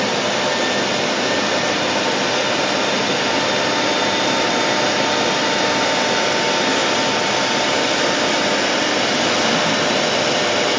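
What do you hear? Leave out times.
CNC router spindle running at speed with its bit cutting a door-panel profile into a wooden board: a steady, loud whine and cutting hiss, with a few thin steady tones.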